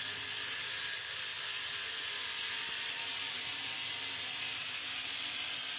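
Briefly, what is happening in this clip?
Small electric motor driving twin propeller shafts through 3D-printed plastic gears, running steadily with a really loud grinding from the printed gears.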